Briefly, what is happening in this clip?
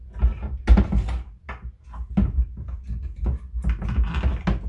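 Knife cutting through a baked egg casserole in a baking dish, the blade knocking and scraping against the bottom and sides of the dish in irregular clicks and taps.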